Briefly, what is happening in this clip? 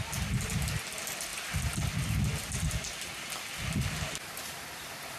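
Steady rain falling, with fine drop patter on standing water and nearby surfaces.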